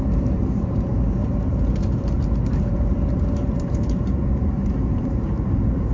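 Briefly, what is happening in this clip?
Steady low rumble inside the cabin of a Boeing 737 MAX 9, its CFM LEAP-1B engines running at low power as the airliner taxis, with a faint steady hum over it.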